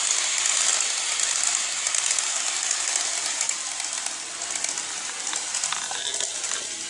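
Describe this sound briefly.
N-gauge model train running along plastic viaduct track.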